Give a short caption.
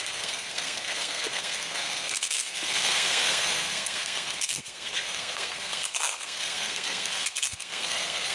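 Metal clinks and short runs of ratchet clicking as hand tools work the exhaust manifold nuts on an Audi 5.2 V10, over a steady hiss.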